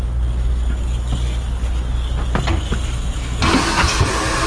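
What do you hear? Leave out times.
Pneumatic bead breaker on a tire changer, hissing air as it is worked against the tire sidewall.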